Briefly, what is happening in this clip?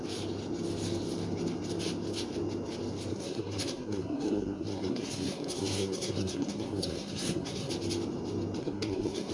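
Food frying in a pan with a little oil: faint, continuous crackling and sizzling over a steady low hum.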